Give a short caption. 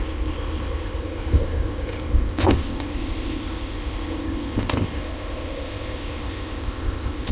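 A steady low hum throughout, with several sharp clicks and knocks as the car's doors are opened and handled.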